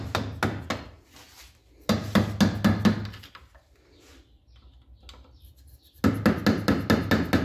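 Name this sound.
hand tool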